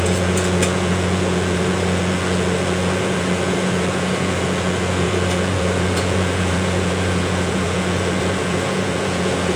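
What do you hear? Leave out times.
Steady hum of refrigeration machinery at a rolled ice cream stall.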